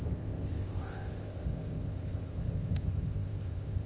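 A boat engine running steadily with a low, even hum, getting a little louder over the first couple of seconds. A single sharp click about three seconds in.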